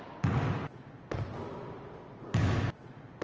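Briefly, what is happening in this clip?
A basketball bouncing on a gym floor.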